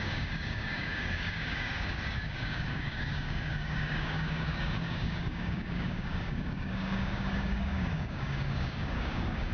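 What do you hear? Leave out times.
Jet airliner engines running with a continuous rushing noise.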